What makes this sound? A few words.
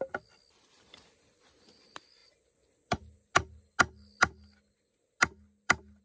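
chopping tool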